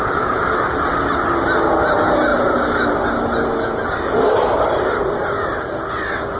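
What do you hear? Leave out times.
A large flock of crows cawing as they fly over, many calls overlapping into a continuous chorus.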